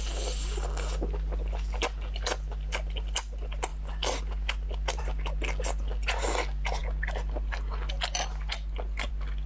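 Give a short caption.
Close-miked biting and chewing of a whole cooked squid, with many short mouth clicks throughout, over a steady low hum.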